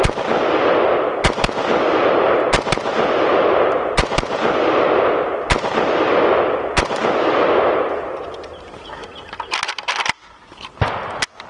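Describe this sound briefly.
Zastava AK-pattern rifle fired semi-automatically.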